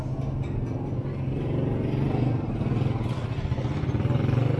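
A motor vehicle's engine running close by with a steady low hum, getting louder in the second half, over general street noise.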